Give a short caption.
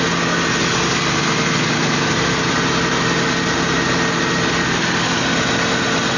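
Ford Mustang GT's 4.6L two-valve SOHC V8 idling steadily, with a constant hum and no change in speed. The engine is not yet warm, and it is running with the coolant expansion tank uncapped to bleed air from the refilled cooling system.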